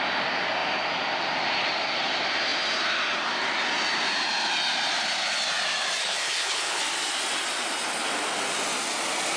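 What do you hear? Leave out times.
Boeing 747-400 on low final approach, passing close overhead: the rush of its four turbofan engines swells and brightens.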